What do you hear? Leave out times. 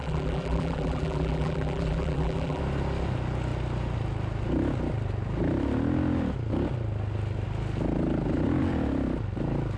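Off-road vehicle engine running hard across sand, its revs rising and falling repeatedly.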